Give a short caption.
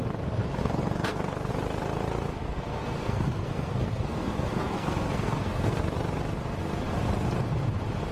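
Go-kart engine running under way, its pitch rising and falling with the throttle, mixed with heavy wind and road noise on the kart-mounted camera.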